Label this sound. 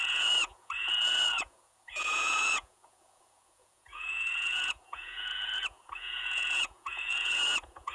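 falcon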